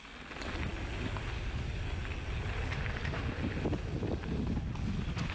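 Mountain bike riding fast down a dry, loose dirt trail: wind buffeting the helmet-camera microphone and tyres rolling over dirt, with occasional clicks and knocks from the bike. The rumble builds about half a second in and then stays steady.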